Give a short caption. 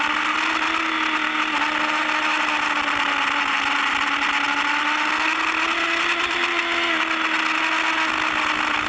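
Yamaha R6 inline-four sport bike engine running at high revs at racing speed, its pitch rising and falling gently through the corners.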